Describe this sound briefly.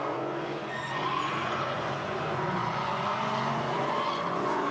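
Drift cars' engines revving up and down hard, over and over, with tyres skidding as the cars slide sideways.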